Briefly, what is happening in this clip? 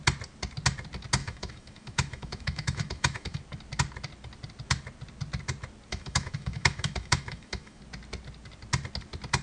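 Typing on a computer keyboard: rapid key clicks in uneven runs with short pauses.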